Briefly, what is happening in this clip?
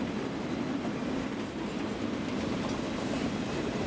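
Freight train of boxcars rolling past at close range: a steady rumble and clatter of steel wheels on the rails.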